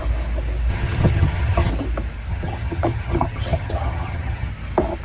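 Scattered light clicks and taps of a car's plastic A-pillar trim being pulled at by hand, with one sharper click near the end, over a low steady rumble.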